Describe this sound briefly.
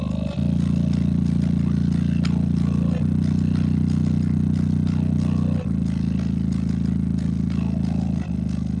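JBL Charge 4 Bluetooth speaker's woofer playing a bass test track at 94% volume in low frequency mode, driven to hard excursion.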